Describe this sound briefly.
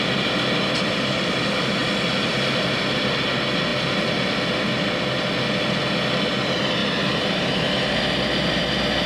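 John Deere tractor's diesel engine running steadily under load while its hydraulic high-dump wagon raises and tips a load of chopped corn silage into a dump truck.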